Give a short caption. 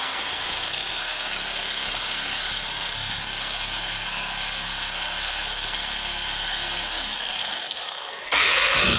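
Sabre saw (reciprocating saw) cutting through soft mortar beds between bricks, a fast rasping buzz of rapid strokes.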